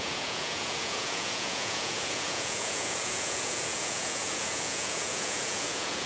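Waterfall and rapids: white water rushing steadily and loudly over and between rocks.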